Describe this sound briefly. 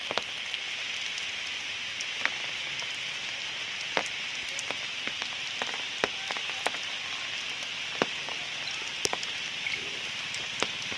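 Rain falling: a steady hiss with many scattered sharp taps of drops landing.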